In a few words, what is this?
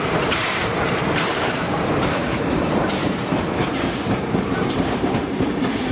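steam train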